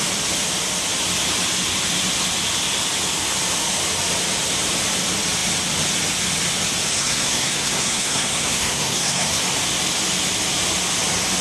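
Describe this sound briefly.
High-pressure water spray hissing steadily against the finned tubes of a fin fan cooler during cleaning, over a faint steady machine hum.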